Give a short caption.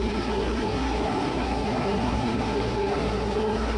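JR 201 series chopper-controlled electric train running at a steady speed, heard from inside the car: a constant rumble of wheels on rail with a steady hum of several tones from the running gear.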